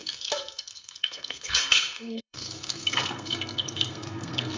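Metal utensils clinking and clattering against the wok in the first couple of seconds, then, after a brief break, ghee melting and sizzling steadily in the hot wok.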